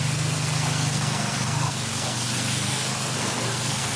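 Batter sizzling and hissing in margarine on a hot takoyaki pan, over a steady low mechanical hum.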